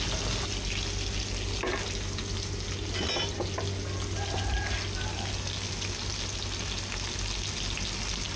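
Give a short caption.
Hot oil sizzling steadily in a frying pan of seaweed-wrapped vegetarian fish rolls and mushrooms.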